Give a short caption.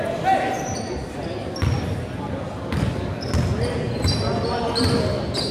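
A basketball bouncing on a hardwood gym floor, with sneakers squeaking.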